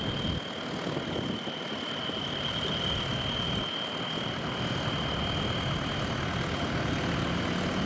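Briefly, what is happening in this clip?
Farm tractor's diesel engine running as it drives a rear-mounted rotary sweeper brush that sweeps dust off the road.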